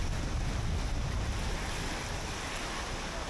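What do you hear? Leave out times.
Ocean surf breaking and washing over shoreline rocks.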